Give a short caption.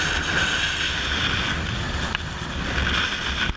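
Motorcycle riding at speed, picked up by a bike-mounted camera: steady rushing wind noise over the running engine.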